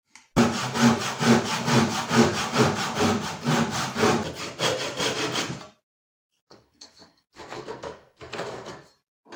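Brass-backed hand saw (backsaw) cutting a wooden strip with steady back-and-forth strokes, about two a second. It starts about half a second in and stops around five and a half seconds in, followed by fainter, scattered strokes.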